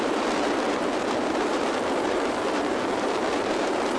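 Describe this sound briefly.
Steady rush of wind and road noise from a motorcycle riding along at speed, with no clear engine note standing out.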